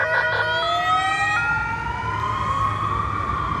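Emergency vehicle siren on the street: a brief choppy stretch of high tones, then a slow wail rising in pitch over about three seconds, over a low rumble of traffic.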